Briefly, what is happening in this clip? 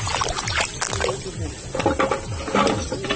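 Shallow pond water lapping and sloshing with small irregular splashes and drips, as the water is stirred by someone wading.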